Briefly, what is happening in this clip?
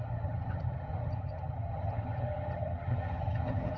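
Ford Escort Mk2 race car's Cosworth engine running hard at racing speed, heard from inside the stripped cabin, its pitch rising and falling, with a few sharp clicks.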